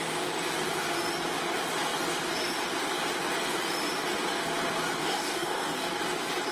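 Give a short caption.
Tea factory machinery running: CTC leaf-cutting machines and their electric motors making a loud, steady mechanical din.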